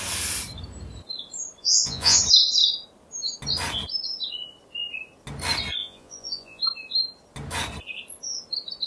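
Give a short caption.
Small birds chirping continuously, over repeated short scrapes of a small metal trowel dragged and dug through sand, about a dozen strokes.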